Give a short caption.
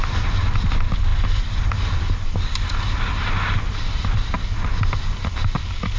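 Mountain bike rolling fast over a rough dirt trail, its tyres and frame rattling with frequent small knocks and clicks, under a steady low rumble of wind buffeting the camera microphone.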